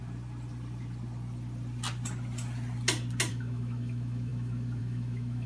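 Steady low hum of aquarium equipment, an air pump or filter running, with a quick cluster of about five sharp clicks near the middle, two of them louder.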